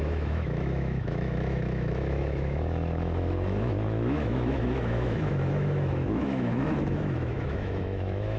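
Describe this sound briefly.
KTM 690 Enduro's single-cylinder engine on the move, its revs rising and falling several times as it accelerates and backs off.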